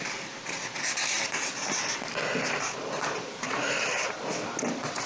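Soft rustles and a few brief clicks close to the microphone, with small room tone in between.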